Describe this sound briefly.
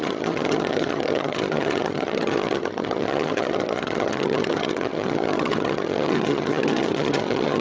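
Fireworks going off in a dense, continuous barrage: many bangs and crackles in rapid succession with no break.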